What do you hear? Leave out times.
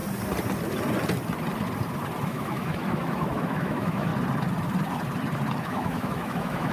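Miniature railway train running along its track, a steady rumble of the locomotive and wheels.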